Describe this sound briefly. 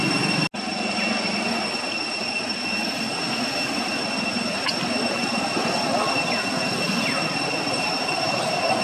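Steady outdoor ambience: a constant high-pitched whine over a low murmur that carries faint voices.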